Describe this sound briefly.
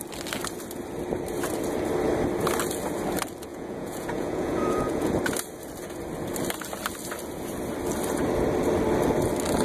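Skid loader engine running steadily while its hydraulic tree shear cuts and crushes brush and saplings.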